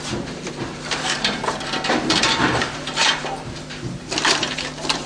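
35 mm cinema film projector running, its mechanism chattering over a steady low hum, with irregular louder clicks.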